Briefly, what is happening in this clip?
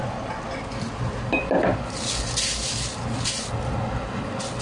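Kitchen sink work.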